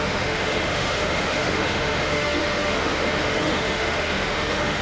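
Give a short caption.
Steady engine noise of fire-service vehicles idling.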